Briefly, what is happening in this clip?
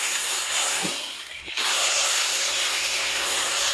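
Electric angle grinder with a cut-off disc cutting through the edge of a cured epoxy-and-cloth composite dash, a steady high whine over gritty cutting noise. It is let off and spun back up a few times.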